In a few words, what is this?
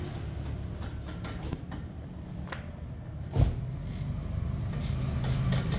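car exhaust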